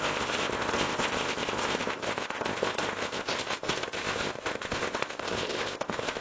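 A long string of firecrackers going off, a rapid, continuous crackle of sharp pops.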